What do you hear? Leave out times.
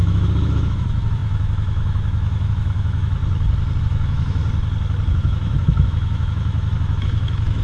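Cruiser motorcycle engine heard from the rider's seat, running and accelerating through the gears, its pitch climbing and dropping back several times, with wind noise.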